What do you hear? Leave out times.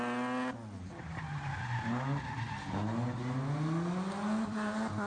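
Mazda RX-7 (FC) drift car's rotary engine revving hard, climbing and dropping back over and over as the car slides in circles on wet asphalt, with tire squeal and spray underneath.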